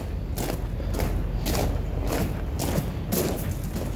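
Footsteps crunching on a gravel floor, about two steps a second.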